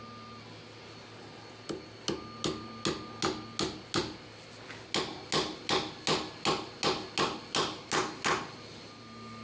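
Hammer blows driving a steel roll pin into the cross hole of a brass hammerhead to lock it onto its aluminium handle. There are two runs of sharp metallic taps at about three a second: about seven, a brief pause, then about ten more.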